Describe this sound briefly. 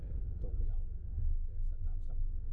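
Tour coach driving, heard from inside the passenger cabin: a loud, steady low rumble of engine and road noise.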